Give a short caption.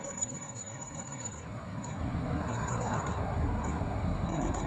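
Non-contact infrared thermometer beeping in rapid runs of short, high-pitched beeps, broken into several bursts. The owner takes this kind of beeping as the sign that it has failed to take a reading.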